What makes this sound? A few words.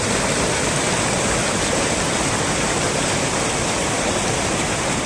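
flowing water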